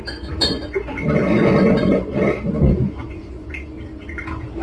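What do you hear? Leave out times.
Tableware being handled on a wooden board: light clinks of a stirring stick in a glass mug and knocks as bottles are lifted and set down.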